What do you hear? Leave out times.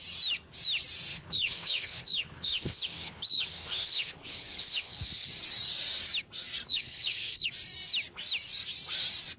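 Garangan (mongoose) lure call played loud.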